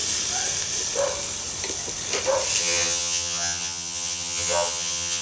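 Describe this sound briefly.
Porterhouse steaks sizzling on a searing-hot cast-iron grill grate as they are lifted and turned with metal tongs, with a few short scrapes of the tongs and meat against the grate.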